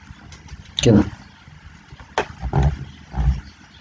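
A man's voice says a single word about a second in. A sharp click follows, then a few short low sounds.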